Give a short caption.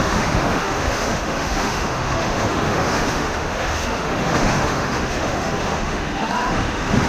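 Wave pool water washing and splashing in the shallows, with wind buffeting the microphone.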